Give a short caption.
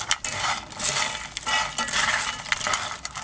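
Wooden and plastic spatulas scraping and tossing crisp fried bread cubes with tomato and feta in a black pan.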